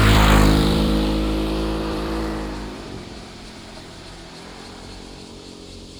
羊稠坑, Luzhu Dist., Taoyuan City - Near high-speed railroads
Near high-speed railroads, traffic sound, birds sound, Cicada cry, Dog sounds
27 July 2017, 07:52